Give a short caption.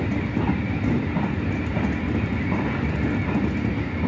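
Diesel railcar running steadily at speed, heard from inside the cab: an even rumble of engine and wheels on the rails, with faint irregular clicks from the track.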